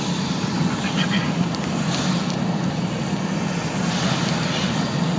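Steady low drone of a car heard from inside the cabin, the engine and road hum holding at an even level.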